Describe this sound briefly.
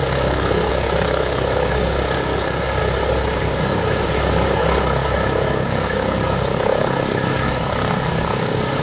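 Airbus H145 D3 five-blade helicopter's twin turboshaft engines and rotors running steadily on the ground, ready for takeoff.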